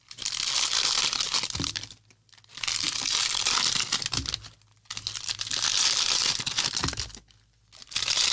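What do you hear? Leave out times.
Plastic wrappers of sports card packs being torn open: quiet rustling and small clicks.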